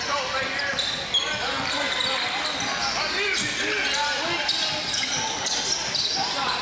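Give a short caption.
Basketball gym ambience during a game: balls bouncing on the hardwood court amid overlapping chatter from players and spectators.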